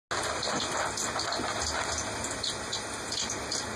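A cat clawing and biting at a roll of toilet paper: irregular rustling and crinkling of the paper, in quick uneven crackles.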